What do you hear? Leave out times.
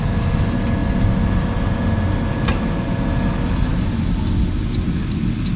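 A motor or engine running steadily nearby, a low rumble with a steady hum on top.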